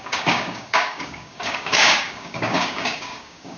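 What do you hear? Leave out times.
Irregular hard clacks and knocks, about a dozen, as painted diorama wall panels and thin metal tubes are handled, slid together and set down on a wooden table.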